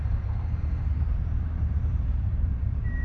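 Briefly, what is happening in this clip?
Vehicle reversing alarms beeping over a steady low engine rumble.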